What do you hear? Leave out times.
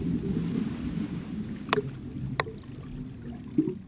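Muffled rush and rumble of water and scuba exhaust bubbles, heard through a GoPro's waterproof housing just after it goes under. A faint thin steady tone runs underneath.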